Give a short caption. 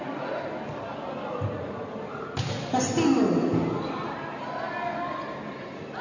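Volleyball being played in an echoing gymnasium: sharp ball hits and bounces, with players and spectators shouting.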